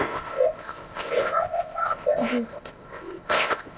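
Footsteps crunching through dry fallen leaves on a forest floor, a few scattered steps with one louder crunch about three and a half seconds in, under faint voices.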